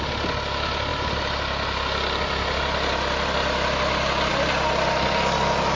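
New Holland 5500 tractor's diesel engine running steadily under load while driving a rotary tiller that churns the soil, growing a little louder as it nears.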